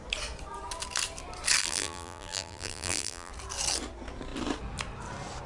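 Close-miked eating sounds: a person biting into and chewing fried potato, with several short wet clicks and crunches, the loudest about one and a half seconds in.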